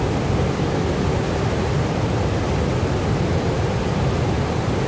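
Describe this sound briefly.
Whitewater of a river cascade rushing over rocks, a steady, unbroken rush of water.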